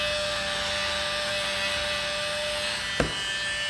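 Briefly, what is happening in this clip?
Small electric motor of a handheld rechargeable mini fan running at a steady high whine, with a few light knocks.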